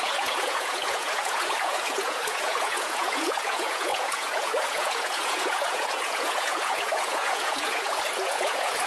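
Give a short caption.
Mountain stream rushing over rocks in whitewater: a steady, even water rush with small splashes in it.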